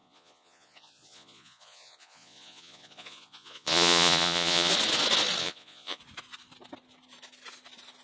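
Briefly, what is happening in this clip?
A power tool's motor running in short bursts that start and stop abruptly.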